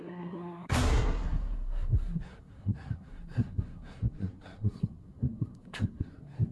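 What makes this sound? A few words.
sound effects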